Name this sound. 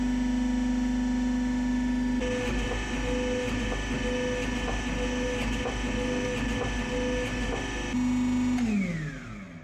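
hydraulic press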